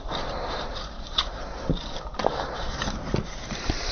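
Hands crumbling and scraping soil inside a plastic tote, a soft crackly rustle with a few scattered sharp ticks.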